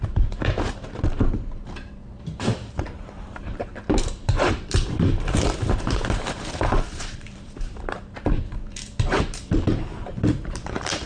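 Plastic wrapper of a Bowman Chrome trading-card pack crinkling and being torn open by hand, with irregular crackles throughout.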